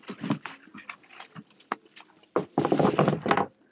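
A leather wallet handled right against the phone's microphone: scattered rustles and clicks, then a louder stretch of about a second of rubbing and scraping a little past halfway.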